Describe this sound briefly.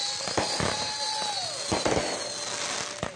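Consumer fireworks going off: a string of sharp bangs and crackles throughout.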